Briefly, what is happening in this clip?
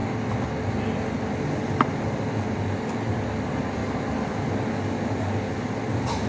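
Steady low mechanical hum of room machinery with a faint steady tone running through it, and a few light clicks.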